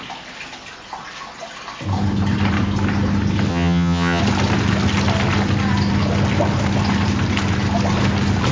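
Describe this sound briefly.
Top-loading washing machine agitating a load of clothes in soapy water, with water splashing and a hose running into the tub.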